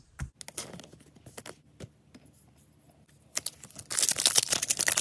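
A foil trading-card booster-pack wrapper being crinkled and torn open, a dense crackling that starts about four seconds in. Before it, a few light clicks of cards being handled and set down.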